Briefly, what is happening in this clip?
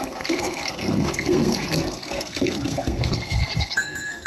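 Goats drinking from a metal water trough, with scattered small knocks and clatters as they crowd around it.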